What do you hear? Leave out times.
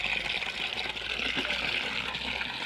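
Tap water pouring steadily into a plastic tub of wheat grain, filling it to rinse the grain.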